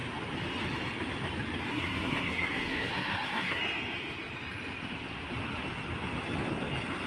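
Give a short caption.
Diesel-hauled container freight train approaching and passing.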